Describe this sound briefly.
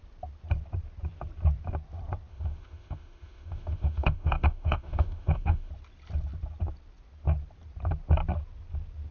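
Water sloshing and splashing against a plastic fishing kayak's hull during a fight with a hooked fish, over a steady low rumble of wind and water on the microphone.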